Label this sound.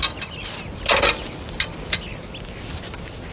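saw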